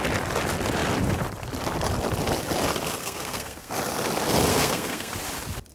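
Plastic tarp rustling and crinkling as it is dragged off a machine, a rough, ragged noise that stops abruptly about five and a half seconds in.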